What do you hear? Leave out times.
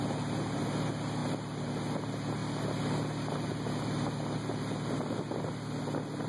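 Motorboat engine running steadily at towing speed, with wind buffeting the microphone and water rushing past.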